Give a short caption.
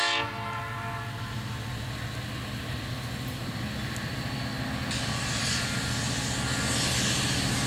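Diesel freight train approaching and passing.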